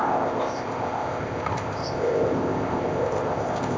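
Rural outdoor background: a steady hiss with a faint steady hum, and a few brief, faint bird chirps now and then.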